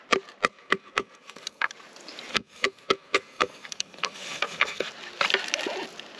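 Bamboo being cut with a knife: sharp hollow knocks of bamboo on bamboo, about three a second, in two runs, then a rasping stretch of the blade working into the wood near the end, notching a bamboo stick.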